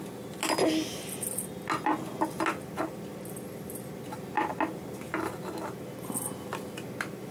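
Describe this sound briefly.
Small plastic toy pots, cups and a spatula being handled, giving scattered light clicks and knocks with a brief scrape.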